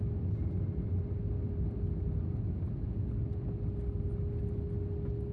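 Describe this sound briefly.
Airbus A320 cabin noise on the landing rollout: a loud, steady rumble from the wheels on the runway and the running engines, with a constant hum throughout.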